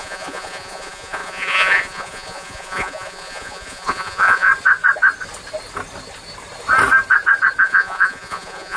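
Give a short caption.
A frog calling at night.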